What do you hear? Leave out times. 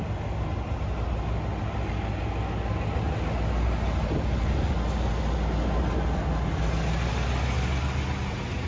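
Diesel-electric locomotive R113's engine running loud as it pulls a freight train slowly past.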